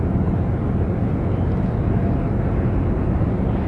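Steady low rumble of wind buffeting the microphone over open harbour water, with no distinct tones or sudden sounds.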